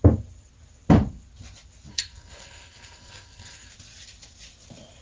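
Two sharp knocks about a second apart as a piston and its wrist pin are set down on the workbench, followed by faint rustling of a shop rag as hands are wiped.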